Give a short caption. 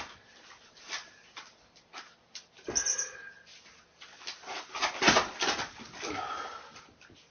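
Soft thumps and rustles of a person walking across a carpeted floor, bending down and sitting on it, with a few sharper knocks.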